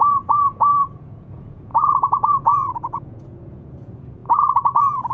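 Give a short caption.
Zebra dove (perkutut) cooing.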